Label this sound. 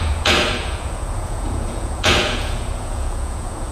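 metal knocks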